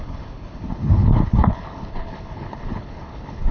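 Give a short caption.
Wind gusting against a camera microphone in irregular bursts of rumble and hiss.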